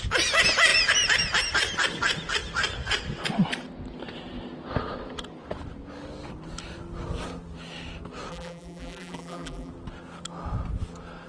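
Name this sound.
laughter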